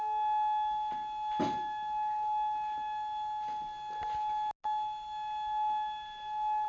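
A steady tone from two loudspeakers driven by a signal generator. Its loudness swells and fades several times as the listening position moves through the interference pattern of loud antinodes and quiet nodes. There is a brief knock about one and a half seconds in, and the tone breaks off for an instant about four and a half seconds in.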